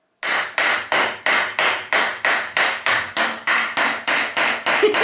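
Hammer striking over and over in rapid, even blows, about four a second, starting just under half a second in.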